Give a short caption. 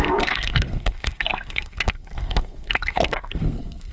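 Sea water sloshing and gurgling around a camera at and just below the surface, with irregular sharp knocks and splashes throughout.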